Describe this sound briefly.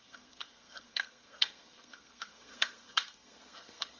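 Small irregular clicks and taps of a hex driver in a screw and the plastic gear cover of an electric RC truck as the cover is screwed back on.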